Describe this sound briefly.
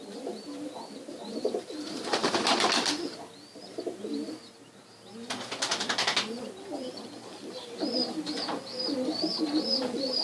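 Sebap pigeons cooing over and over, one male strutting with its tail spread in courtship display.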